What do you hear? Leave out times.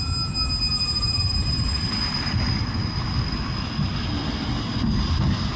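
Modern low-floor tram passing on its rails.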